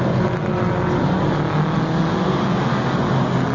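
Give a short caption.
A pack of American cup stock cars racing on a short oval, several engines running hard together, the engine note rising and falling as cars pass and back off.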